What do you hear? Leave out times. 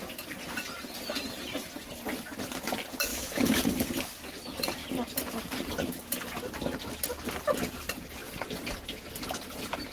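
Clinks and knocks of chopsticks and a bowl against a large aluminium cooking pot, over the soft bubbling of the broth, as cubed pumpkin is tipped in.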